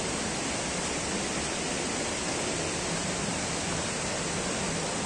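Steady rushing of water from the waterfall's stream: an even, unbroken hiss with no single splashes standing out.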